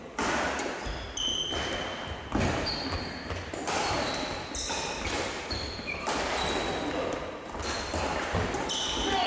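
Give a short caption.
Badminton play in a large sports hall.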